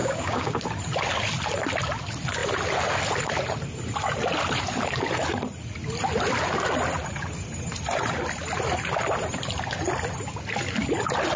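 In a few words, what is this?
wading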